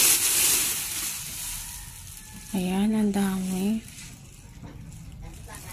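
Black plastic garbage bag rustling and crinkling as it is pulled back off a covered pot, dying away about two seconds in. About three seconds in, a short vocal sound lasting about a second.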